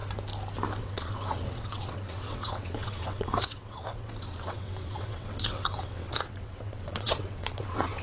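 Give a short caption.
Two people eating seafood with their hands: close-up chewing and crunching, with many short sharp crunches and clicks, over a steady low hum.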